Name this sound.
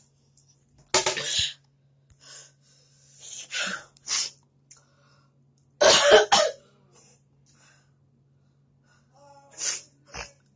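child coughing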